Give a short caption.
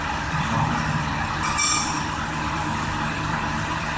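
Small brass puja vessels and utensils clinking against each other and against the stone floor: a scattering of short, sharp metallic clinks.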